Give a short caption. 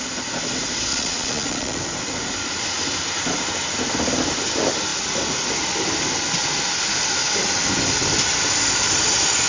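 GWR steam tank locomotive moving slowly with steam hissing loudly and a few exhaust chuffs.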